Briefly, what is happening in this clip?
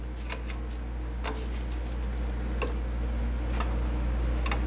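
Light metallic clicks and clinks of drum-brake hardware and hand tools as the brake-shoe hold-down springs and pins are worked off, over a steady low hum.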